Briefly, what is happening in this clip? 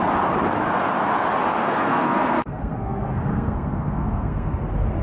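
Road traffic: cars passing close by with tyre and engine noise.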